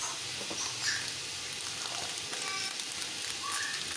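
Minced meat (keema) browning in hot oil in a cooking pot, a steady sizzle.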